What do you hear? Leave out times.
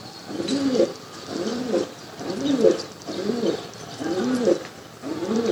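Pigeon cooing faintly.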